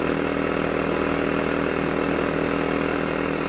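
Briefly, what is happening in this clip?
Electric air compressor running steadily, a little on the loud side, with a Jowitt poppet-valve model steam engine running on its compressed air.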